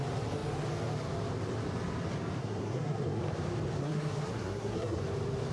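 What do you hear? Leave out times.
A pack of super stock dirt-track race cars running the feature at racing speed, their engines making a loud, unbroken drone.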